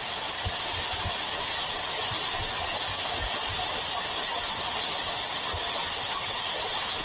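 Steady hiss of a waterfall's falling water, with a few faint low bumps.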